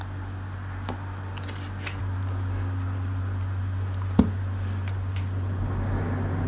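Steady low hum with a few faint clicks, and one sharp click about four and a half seconds in.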